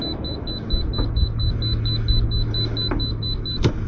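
Sailboat engine instrument panel alarm beeping rapidly, about five high-pitched beeps a second, with the ignition on and the engine not running. Near the end the beeping breaks off at a sharp click as the key is turned, then resumes; the starting battery is dead.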